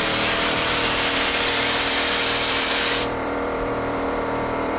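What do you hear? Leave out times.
Compressed-air spray gun spraying DAP Weldwood contact cement onto a car's bare roof panel.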